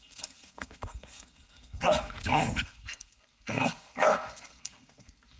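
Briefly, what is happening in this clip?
Corgi puppy barking.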